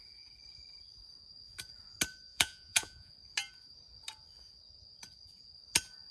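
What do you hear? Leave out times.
Machete blade chopping and splitting bamboo: sharp cracks and knocks in quick clusters, with short pauses between them. A steady high insect drone runs underneath.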